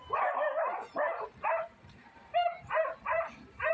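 Stray dog barking: about eight quick barks in two runs, with a short pause a little before halfway.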